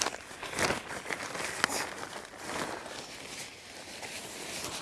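Camping-gear fabric rustling and crinkling as it is handled and packed into its carry bag, with a few sharp clicks in the first two seconds.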